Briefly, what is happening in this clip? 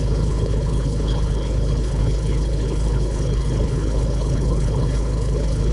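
Steady low engine hum, like a motor idling.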